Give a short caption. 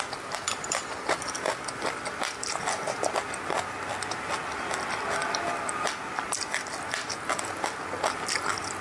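Close-miked crunchy chewing of a mouthful of sesame seeds.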